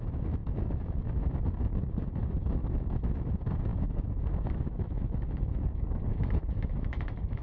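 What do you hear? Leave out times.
Heavy wind buffeting a microphone mounted on the roof of a moving car, over the car's running noise.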